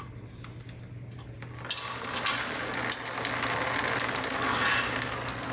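Oil drips into a drain pan. About one and a half seconds in, the engine is tipped over on its stand, and the oil pours out and splashes into the pan, with scattered clicks and rattles as loose metal pieces, debris from a failed bearing, shift inside the oil pan.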